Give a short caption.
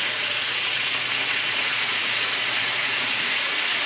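Chicken pieces frying in oil in a shallow pan over a gas burner.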